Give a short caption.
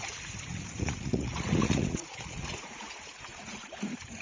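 Shallow seawater washing and trickling among shoreline rocks.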